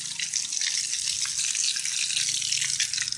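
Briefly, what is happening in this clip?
Garden hose spray nozzle jetting a steady stream of water onto a truck's wheel and tire, splashing and spattering onto the wet concrete, to rinse off wheel cleaner and loosened brake dust.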